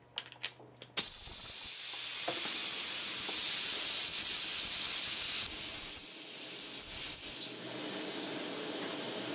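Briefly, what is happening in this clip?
Model steam engines running on compressed air: a steady hiss of air with a fast, faint pulsing from the working cylinder.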